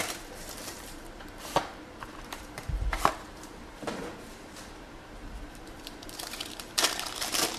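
Handling of a trading-card box and its foil pack: scattered crackles and taps, then a denser run of foil crinkling near the end as the wrapper is torn open.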